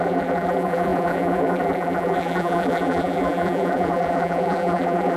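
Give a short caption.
NSWGR 42 class diesel-electric locomotive, with its EMD V16 two-stroke engine, standing and idling. It makes a constant engine drone with a steady high whine over it.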